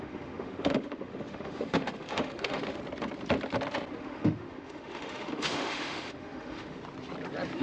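Mud crabs being shaken out of a mesh crab pot into a plastic tub: irregular knocks and clatters of the pot frame, crabs and tub, with a brief rush of noise about five and a half seconds in.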